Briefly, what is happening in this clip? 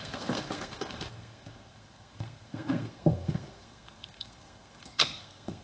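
Wooden spoon stirring a thick, creamy mushroom sauce in a non-stick frying pan: wet sloshing with small scrapes and taps against the pan.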